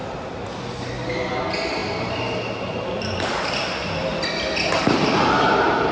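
Badminton racket striking a shuttlecock once, a sharp crack about five seconds in, over the steady noise of a sports hall with voices in the background.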